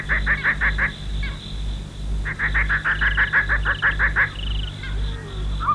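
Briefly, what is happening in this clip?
Night-time jungle ambience.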